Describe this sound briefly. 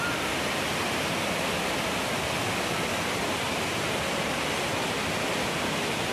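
A waterfall: a big volume of white water pouring down steep rock faces, heard close up as a steady, even rush.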